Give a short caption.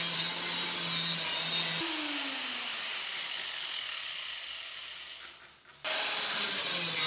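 Angle grinder with a thin cut-off disc cutting through the rusty steel of a cleaver blade, its motor running at a steady pitch.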